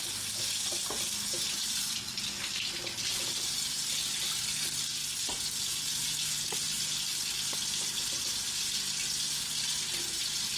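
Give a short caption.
Kitchen tap running steadily into a stainless-steel sink, starting suddenly and staying even throughout.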